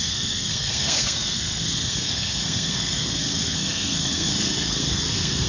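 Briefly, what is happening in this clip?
An aircraft passing overhead.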